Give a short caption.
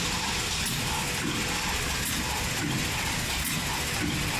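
Automatic zipper-pouch form-fill-seal packing machine running.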